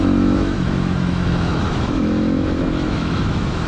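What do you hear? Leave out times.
Dirt bike engine running while riding, its pitch climbing and dropping again and again as it accelerates, changes gear and eases off.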